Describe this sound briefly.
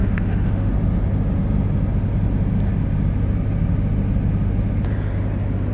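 Steady low rumble of a car driving slowly on a gravel road, heard from inside with the window open.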